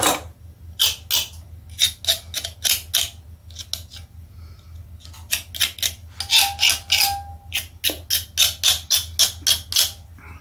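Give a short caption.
Hand tool working the studs out of an International Type M engine's cast-iron cylinder head: a quick, irregular run of sharp metallic clicks and scrapes. A steady low hum runs underneath.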